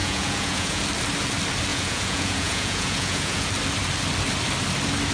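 Heavy hail mixed with rain falling onto brick paving and a street, a dense steady hiss and patter with no let-up. A faint low hum runs underneath.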